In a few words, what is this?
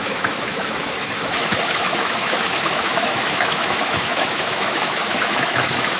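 waterfall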